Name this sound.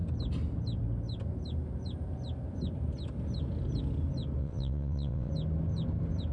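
chicken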